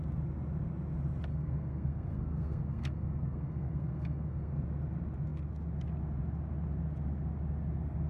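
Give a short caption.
Steady cabin noise of a Boeing 737-800 in flight: a low, even rumble and hum of engines and airflow. A few faint ticks sit on top of it as the in-flight magazine's pages are handled.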